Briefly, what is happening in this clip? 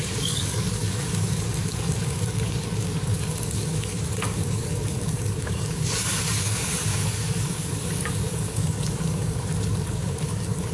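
Thick chili paste sizzling as it fries in a wok and is stirred with a plastic spatula, with now and then a sharp tap of the spatula against the pan.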